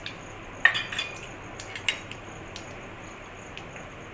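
Mustard seeds popping in hot oil in a metal kadai, the first step of tempering. A metal clink with a short ring about a second in, then scattered sharp pops that thin out over the next few seconds.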